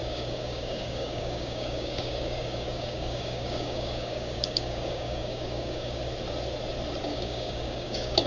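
Two quick computer-mouse clicks close together a little past halfway, over a steady low room hum.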